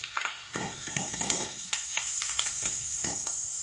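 Dal deep-frying in hot oil in a wire mesh strainer, a steady sizzle with many small crackles.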